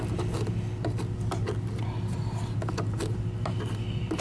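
Scattered light clicks and rubbing as a hand turns and strokes the stiff bristles of an Oreck XL-21's new brush roller, over a steady low hum.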